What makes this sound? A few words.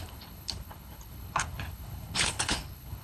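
rifle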